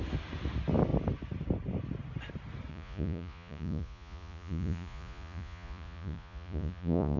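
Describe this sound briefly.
Mazda MX-5 (NB) four-cylinder engine rolling at low speed.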